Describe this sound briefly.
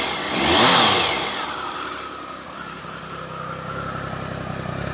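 2003 Triumph Tiger's three-cylinder engine idling.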